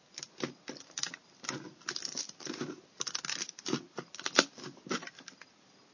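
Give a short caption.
Plastic Lego bricks clicking and rattling irregularly as a Lego-built hidden blade with a comb blade and key ring is handled and fitted back together, with a few denser bursts of rattling.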